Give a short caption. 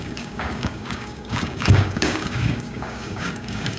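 Knife cutting through a grilled chicken's charred skin and meat on a wooden cutting board, separating a leg quarter. Scattered small clicks and ticks.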